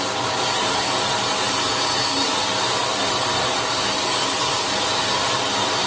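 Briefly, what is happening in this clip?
Buildskill BPS1100 650 W HVLP electric paint sprayer running steadily while spraying paint: a constant rush of air with a fixed whine from its turbine blower motor.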